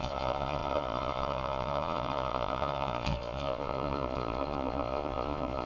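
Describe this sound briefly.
Motorcycle engine running steadily while riding.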